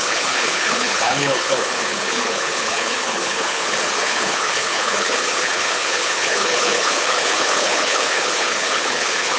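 Handheld hair dryer running steadily as short hair is blown dry, with faint voices briefly heard about one and a half seconds in.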